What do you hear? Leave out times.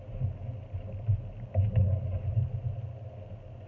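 A wooden spatula stirring chicken and vegetables in a sauce-filled nonstick frying pan: uneven sloshing and scraping, with a few sharp knocks of the spatula against the pan.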